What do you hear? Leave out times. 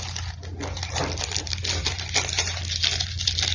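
Thin plastic packaging bag crinkling and rustling as it is handled.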